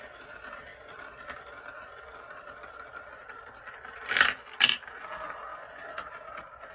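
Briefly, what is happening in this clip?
Cat's eye glass marbles rolling through a clear plastic marble run.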